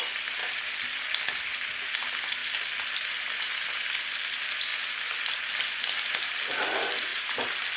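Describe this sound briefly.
Sausages laid into hot oil in a nonstick frying pan.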